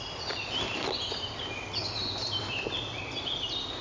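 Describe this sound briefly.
Several birds singing, short high notes overlapping one another, with a few crunches of footsteps and paws in dry leaf litter.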